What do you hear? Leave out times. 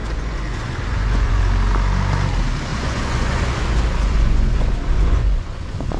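A vehicle driving past on a snowy road. Its tyre noise swells and fades.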